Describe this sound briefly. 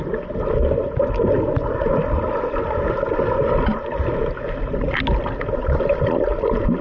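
Muffled underwater rumble and gurgling of sea water around a submerged action camera as the swimmer moves, dull and low with little treble.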